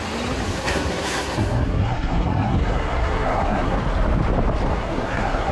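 Rushing river water around a raft, with wind buffeting the microphone as a heavy low rumble. Faint voices come through the noise.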